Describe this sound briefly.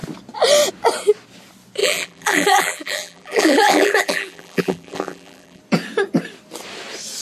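A series of short, loud non-speech vocal sounds from people, about a dozen in all with short pauses between, some with a wavering pitch.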